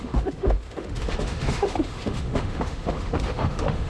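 Irregular crunching footsteps on gravel and knocks and rubbing on a body-worn camera, over a low rumble.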